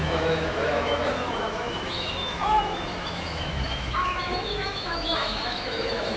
Soundscapes > Urban
AMB Calella, Barcelona, Spain people pass, street, birds LR
Calella, Barcelona, Spain People pass by on the street, birds singing.
Barcelona, birds, Calella, people, Spainpeople